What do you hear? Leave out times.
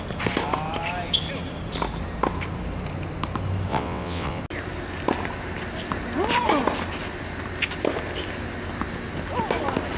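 Tennis rally on a hard court: racket strings striking the ball, the ball bouncing on the court, and players' shoes moving.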